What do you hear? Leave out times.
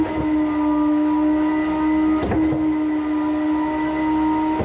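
Putzmeister concrete pump running in forward pump.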